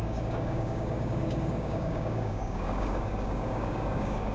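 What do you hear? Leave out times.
Heavy farm-vehicle diesel engine running steadily under way.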